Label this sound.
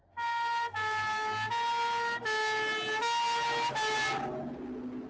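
vehicle horn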